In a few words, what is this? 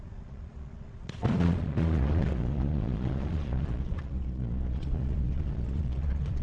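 explosion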